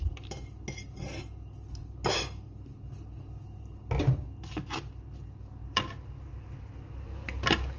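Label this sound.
spoon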